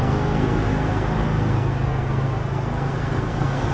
Commuters in early morning
Locaux se dirigeant au travail
Marrakech, Morocco, 13 January, 08:18